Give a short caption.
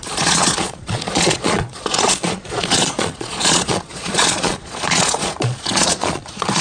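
Hands squeezing and kneading a tub of thick slime, making dense irregular wet crackles and pops.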